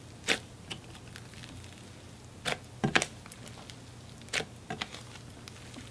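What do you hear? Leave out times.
Glossy slime with a large amount of polymer clay being squished and folded by hand, giving sticky, sizzly crackling clicks and pops.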